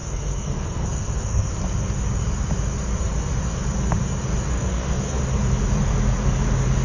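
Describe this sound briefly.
A steady, high chorus of night crickets.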